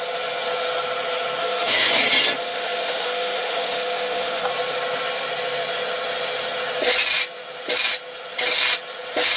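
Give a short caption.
MIG welder laying short tack welds on a steel box-section frame.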